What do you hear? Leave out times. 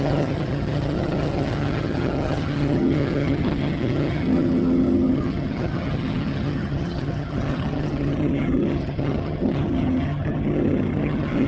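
2016 Yamaha YZ450F's single-cylinder four-stroke engine running hard under load on a dirt trail, its revs rising and falling continually with the throttle, heard close up from the rider's helmet camera.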